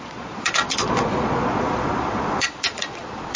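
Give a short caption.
Torque wrench being pulled on cylinder head bolts.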